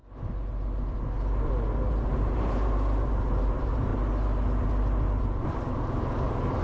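Boat engine running steadily under way. The sound cuts out for an instant at the very start.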